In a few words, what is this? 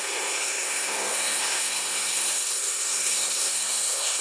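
track saw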